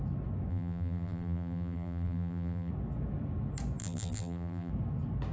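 Depth micrometer's ratchet thimble clicking: four quick clicks about three and a half seconds in and one more near the end, as the ratchet slips at its set measuring force with the spindle seated on the gauge block. Low steady room hum underneath.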